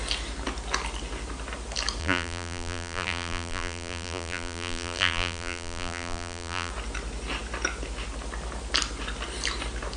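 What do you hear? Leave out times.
A person biting and chewing a bacon burger: irregular short mouth smacks and crunches, with a steady low hum underneath.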